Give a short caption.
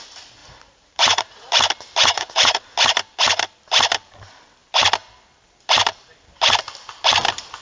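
Airsoft rifle firing: two quick full-auto bursts of rapid clacking shots.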